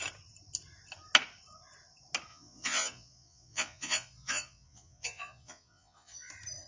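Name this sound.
hand trowel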